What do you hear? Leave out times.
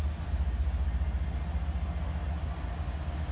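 Diesel locomotives, CSX GE ES44AH units, approaching at a crawl: a steady low engine rumble that slowly grows louder.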